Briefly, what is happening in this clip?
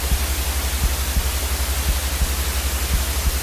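Steady white noise hiss over a low, rapidly fluttering rumble.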